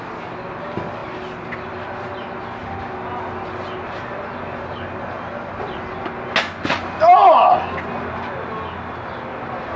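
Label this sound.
spear cut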